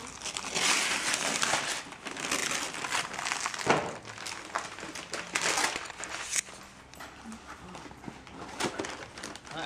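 Gift wrapping paper being torn and crinkled in a series of irregular rips, with a sharper snap about three and a half seconds in.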